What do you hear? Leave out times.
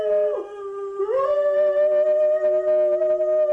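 Two mixed-breed dogs howling together while left home alone, in two long held voices at different pitches.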